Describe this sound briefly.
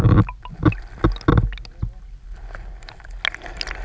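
Muffled gurgling and sloshing of river water heard from a camera held underwater.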